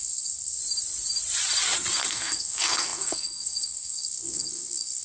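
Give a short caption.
Steady high-pitched chorus of field insects such as crickets, with a faint evenly repeating chirp beneath it. A few soft rustles come and go over it.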